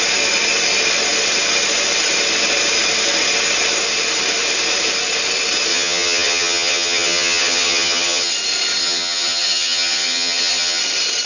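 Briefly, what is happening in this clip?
Bench bandsaw running and cutting through a dry, aged tea olive log, a steady whine with sawing noise.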